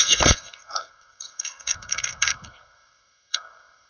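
An ash hurley strikes a sliotar once, giving a sharp crack about half a second in, just after a brief swish of the swing. This is a whipped side-spin strike. Faint rustles and a small click follow.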